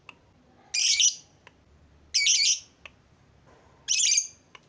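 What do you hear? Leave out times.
Lovebird giving a long ngekek: a fast, unbroken chattering trill of shrill notes that runs for more than half the time.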